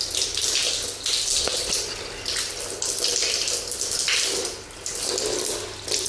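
Water running from a wall tap and splashing as a bare foot is rubbed and washed under it, the splashing rising and falling in uneven surges. Near the end, hands are rinsed under the stream.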